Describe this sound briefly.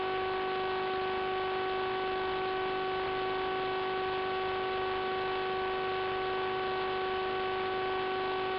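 Steady electrical hum with several constant whining tones over a hiss, unchanging throughout: interference noise on the FPV video link's audio track.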